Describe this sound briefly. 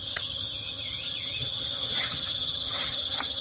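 Steady high-pitched drone of a jungle insect chorus, unbroken throughout, with a few sharp clicks or taps scattered through it.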